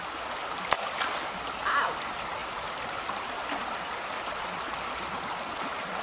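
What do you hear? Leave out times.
Shallow creek running over rocks: a steady rush of water.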